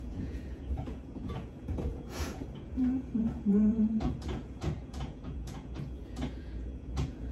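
Spatula scraping and tapping buttercream off a stand mixer's beater and glass bowl: a string of soft, irregular scrapes and knocks. A short hummed voice sound comes about three to four seconds in.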